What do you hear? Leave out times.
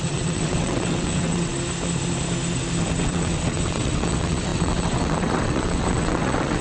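Octocopter's eight 880kv brushless motors and 10-inch propellers humming steadily in flight, with a thin steady high whine over the hum.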